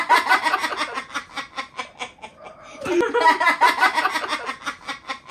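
Laughter in two bouts, the second starting about three seconds in.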